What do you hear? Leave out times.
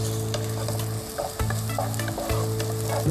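Onion paste frying in hot oil in a pot, sizzling while a wooden spoon stirs it, with frequent short scrapes and taps of the spoon against the pan.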